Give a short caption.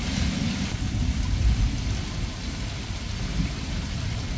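Rain and gusting wind of a thunderstorm, the wind buffeting the microphone with an uneven low rumble.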